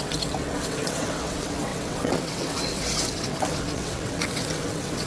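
Close-miked mukbang eating sounds: soft, wet chewing and squishing of food, with scattered faint clicks and a slightly louder double tick about two seconds in.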